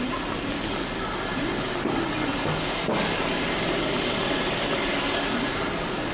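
Steady hum of vehicles running near a station bus terminal, with three sharp knocks a little past the middle.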